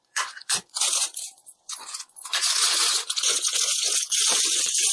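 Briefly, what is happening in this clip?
Packaging being pulled open by hand.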